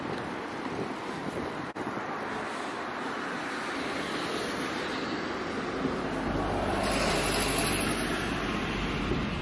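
Road traffic passing on the bridge, a steady noise of engines and tyres. About two-thirds of the way through, a heavy vehicle goes by with a low rumble.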